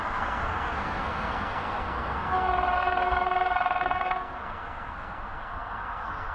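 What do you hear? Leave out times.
Diesel locomotive horn.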